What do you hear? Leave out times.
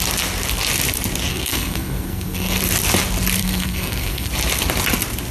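A puppy chewing and gnawing on a fabric toy: faint, irregular clicks and rustles as her teeth work the toy.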